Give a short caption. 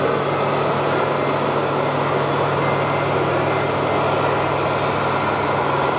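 RC model truck's engine sound module playing a diesel truck engine running steadily.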